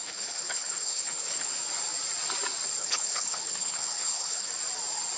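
Steady high-pitched insect chorus, one constant shrill tone over a lower hiss, with a few faint ticks, the clearest about three seconds in.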